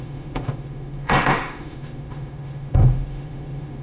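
A metal spoon knocking against a disposable aluminium foil pan while barbecue sauce is spread: two sharp knocks in quick succession about a second in, then one more near three seconds.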